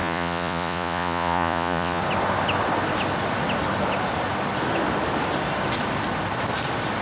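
Short, very high bird chirps in quick groups of two or three, repeating every second or two, over a steady background hiss.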